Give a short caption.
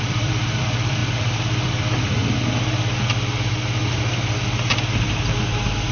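A steady low mechanical hum, unchanging throughout, with a few faint clicks.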